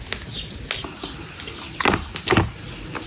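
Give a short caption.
A wood fire crackles faintly, with a few sharp pops.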